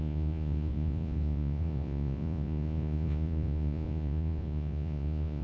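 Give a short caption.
Tractor and forage harvester running together while chopping corn silage: a steady, low engine rumble.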